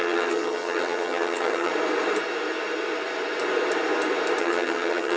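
Steady open-squelch receiver hiss from a Midland 76-300 FM CB base station's speaker, with about a dozen sharp clicks from the channel selector as it is turned, coming faster in the second half. The hiss cuts off suddenly at the end.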